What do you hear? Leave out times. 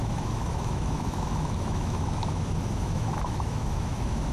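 Steady low rumble with a faint, steady high-pitched whine over it.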